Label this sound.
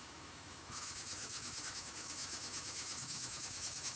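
paintbrush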